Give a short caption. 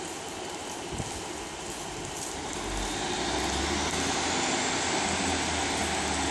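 Class 150 Sprinter diesel multiple unit pulling away from a station, its underfloor diesel engines revving up under power.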